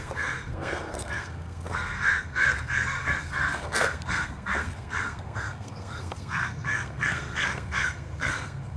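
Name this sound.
raven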